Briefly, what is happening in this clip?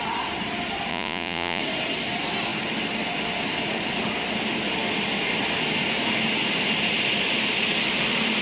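Indian Railways WAP-7 electric locomotive and its passenger coaches rolling slowly past the platform as the train pulls into the station: a steady rumble of wheels on rail that grows a little louder in the later part.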